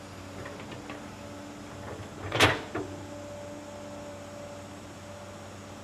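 Hydraulic excavator's diesel engine running steadily with a hydraulic whine as the bucket digs into the pit. About two and a half seconds in there is a sharp clank, with a lighter one just after, and a few faint clicks before it.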